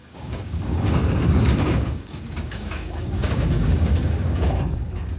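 Resistance-controlled Enshu Railway 1000 series electric train running, heard inside the car: a low rumble of traction motors and wheels on rail that comes up loudly about half a second in, eases briefly, then swells again.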